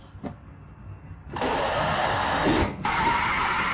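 Air rushing out of the neck of an inflated rubber balloon as it is let down, in two long bursts of about a second and a half each, the first starting about one and a half seconds in, the second carrying a steady whistling tone.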